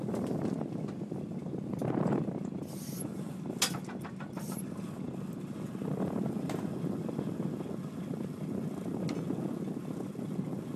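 Gillnet fishing boat's engine running steadily, with a short sharp knock about three and a half seconds in.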